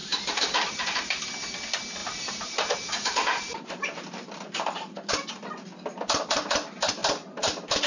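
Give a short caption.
Pneumatic nail gun firing nails into a wooden bed frame.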